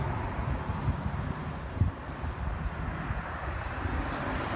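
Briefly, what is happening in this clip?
Street traffic and the engine of a police car pulling in to the curb and idling, over a steady low wind rumble on the microphone.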